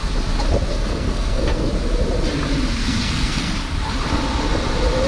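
Heavy wind buffeting on the microphone over a car's engine and tyres driving a dirt forest track. The engine's pitch falls through the middle and rises again near the end.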